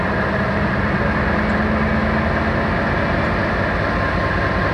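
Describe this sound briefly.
Class 56 diesel-electric locomotive's engine running with a steady low hum.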